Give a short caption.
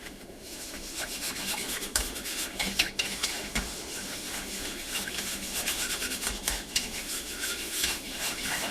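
Wire whisk beating and scraping against a stainless steel saucepan, mixing gumbo base into cold water so it won't be lumpy.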